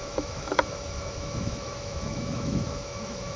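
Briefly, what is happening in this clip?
Outdoor ambience.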